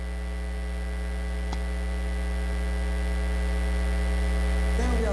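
Steady electrical mains hum in the microphone and sound system, with a thin high tone above it, slowly growing louder; a faint voice comes in near the end.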